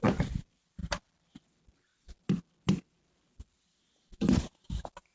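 A handful of scattered knocks and bumps with quiet gaps between, the loudest about four seconds in, typical of a handheld phone being jostled and knocked about.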